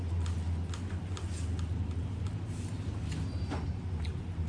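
Soft eating sounds of rice being mixed by hand on a plate and chewed, a few faint clicks, over a steady low hum.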